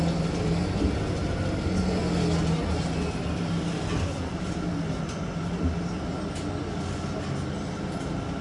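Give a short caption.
Interior of a city bus in motion: a steady low rumble of engine and road noise.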